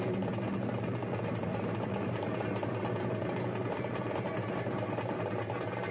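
Group of festival drums played with sticks in a fast, unbroken roll, so dense that the strokes run together into a steady din.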